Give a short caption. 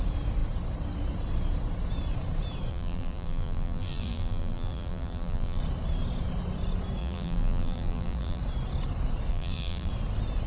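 A steady, high-pitched drone of insects singing in the woods, one unbroken note, with a few short chirps over it and a low steady rumble of background noise beneath.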